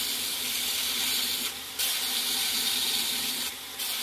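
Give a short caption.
Belt grinder running.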